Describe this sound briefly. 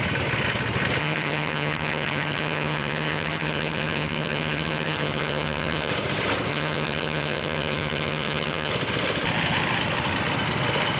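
Paint spray gun hissing steadily as it sprays the engine bay, over the steady running of the air compressor feeding it, with a regular fast ticking throughout.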